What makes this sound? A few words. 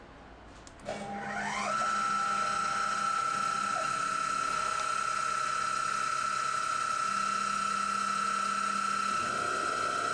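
CNC mill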